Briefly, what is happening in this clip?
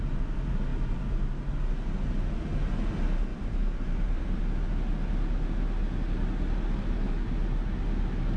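1965 Ford Fairlane's 289 V8 heard from inside the cabin on the road.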